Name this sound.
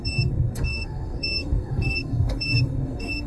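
parking sensor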